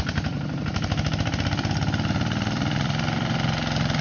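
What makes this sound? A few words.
tractor engine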